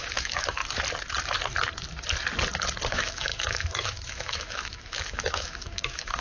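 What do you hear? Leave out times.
A spoon stirring a wet mash of grated plantain and starch in a glass bowl: squelching with many irregular clicks and scrapes of the spoon against the glass.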